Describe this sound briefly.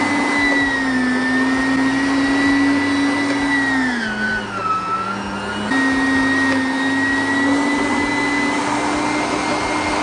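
Electric household meat grinder running with a steady, high motor whine as it grinds beef and pork with parsley roots.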